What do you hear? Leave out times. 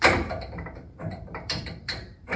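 Irregular metal clanks, clicks and scrapes from hand work on a Model A Ford pickup's rear leaf-spring shackle as new shackles go in with a spring spreader.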